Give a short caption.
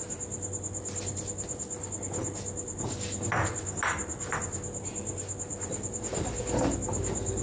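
Crickets chirping in a steady, high, pulsing trill. A few sharp knocks from plant pots being handled break in.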